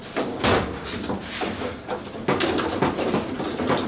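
Table football play: a single sharp knock about two-thirds of a second in, the loudest sound, then from about halfway a quick run of clacks and knocks as the rods slide and the ball is struck and trapped on the table.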